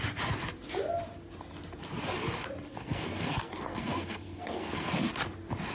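Sticky lint roller rolled back and forth over black fabric trousers, its adhesive sheet pulling off the cloth with each pass in a series of noisy strokes.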